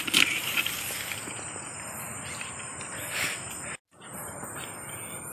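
Night riverside ambience: a steady high insect drone over a low even hiss. A few short splashy knocks sound in the first half-second as a hand works in a water-filled container. The sound cuts out completely for a moment about three and a half seconds in.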